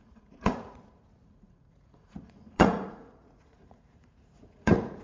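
Three sharp knocks with a short ring, the middle one loudest: Lone Wolf D'Acquisto metal climbing sticks clunking against a wooden tabletop as they are unwrapped.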